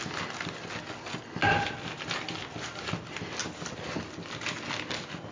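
A wooden rolling pin pressing dough flat through a thin polythene sheet: faint crinkling of the plastic with light taps. There is one sharper knock about one and a half seconds in.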